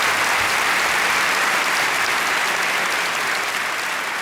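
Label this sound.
applause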